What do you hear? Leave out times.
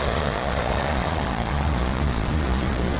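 Twin-engine jet airliners on landing approach passing low overhead.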